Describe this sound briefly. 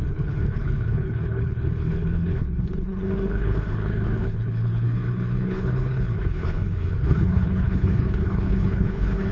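Motorcycle engine running on the road.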